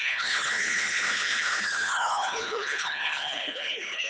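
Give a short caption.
A person screaming.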